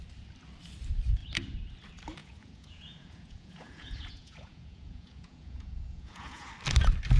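Handling sounds of a baitcasting rod and reel being cast and reeled on a boat: a sharp click about a second in, quiet in between, and a cluster of knocks and thumps near the end.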